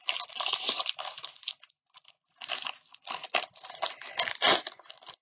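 Sealed trading-card pack torn and crinkled open by hand, hard to open: bursts of crackling with a short pause about two seconds in.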